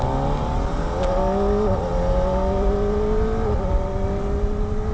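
Kawasaki Ninja ZX-4RR's 400 cc inline-four engine pulling under acceleration while riding, its pitch climbing steadily with two brief small dips, about two and four seconds in.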